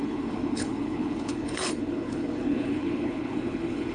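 Kitchen vent fan running with a steady, really loud hum. Over it come a few sharp metal clicks from a fork prying at the lid of an opened tin can, the loudest just under two seconds in.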